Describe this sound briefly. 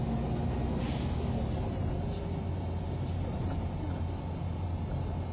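Cabin sound of a MAN 18.220LF single-deck bus under way: the diesel engine runs with a steady drone, mixed with road noise, heard from inside the bus.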